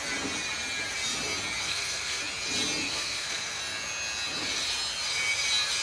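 Hands scrubbing a large toothed truck gear in a drum of oily wash liquid, with irregular rubbing and sloshing strokes about once a second. A steady high-pitched hum sounds behind it.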